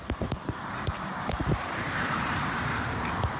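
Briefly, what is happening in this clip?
Car door and handling noises as someone gets out of a small hatchback: a run of clicks and knocks.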